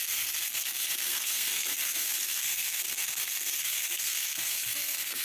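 Flour-coated Indian mackerel (bangda) pieces sizzling steadily in shallow oil on a flat tawa griddle, easing off a little near the end.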